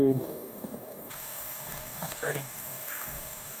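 A man speaking briefly, then quiet outdoor background: a faint steady high hiss with a few faint voice sounds.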